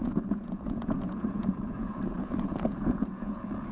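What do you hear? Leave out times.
Mountain bike ridden fast down a dirt forest singletrack: a steady rushing rumble of tyres on the trail, with frequent small clicks and rattles from the bike over the rough ground.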